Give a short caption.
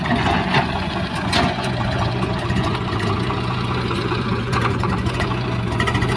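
Diesel engine of a JCB 3DX backhoe loader running steadily as it digs.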